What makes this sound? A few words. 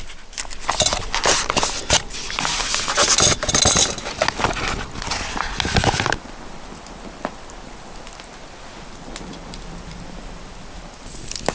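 campfire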